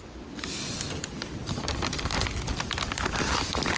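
Plastic ration-heater bag crinkling and rustling as it is handled, the crackle growing busier over the last couple of seconds.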